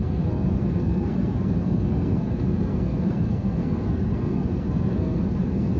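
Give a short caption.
Steady, deep cabin drone of an Airbus A380 in flight, the rush of airflow and engine noise as heard from an economy seat.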